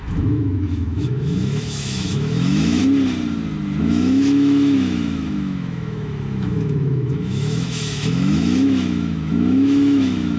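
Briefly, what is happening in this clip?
Audi SQ5 TDI's 3.0 V6 diesel accelerating through the gears, its pitch climbing and dropping back at three upshifts. After a sudden cut it is revved repeatedly at standstill.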